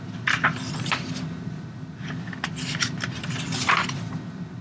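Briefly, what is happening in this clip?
Irregular clicks and taps of computer keys and a mouse, a few at a time with short gaps, over a faint steady low hum.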